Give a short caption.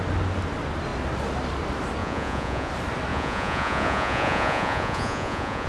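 City street traffic noise: a steady rumble of passing cars.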